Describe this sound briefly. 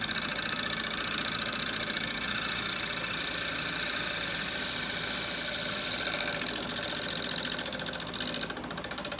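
Wood lathe spinning a natural-edge pear bowl while a turning tool takes a light scraping cut, a steady hiss of the cut with a rapid, even rhythmic pulse.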